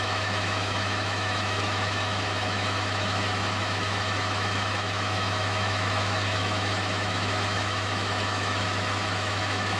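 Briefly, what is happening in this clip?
Metal lathe running steadily with an even motor hum, spinning an aluminium alloy spinner while a hand-held freehand turning tool takes fine cuts across it.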